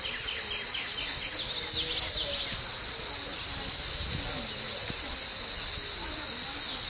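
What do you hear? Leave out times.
Steady high-pitched insect chorus in the trees, with birds chirping and giving rapid trills several times over it.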